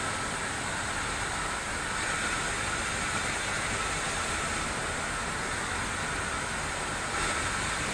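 Band sawmill running and sawing a plank of mango wood: a steady, unbroken hissing noise, strongest in the high range.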